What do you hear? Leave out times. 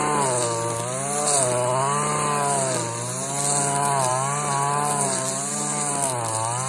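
Stihl gas string trimmer running.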